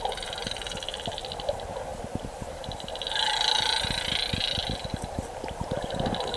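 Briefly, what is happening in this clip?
Sound picked up by a camera under murky river water.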